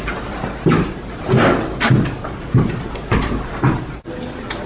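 Footsteps going down indoor stairs: six heavy thuds, about two a second, in the first four seconds, then a sudden cut to quieter sound.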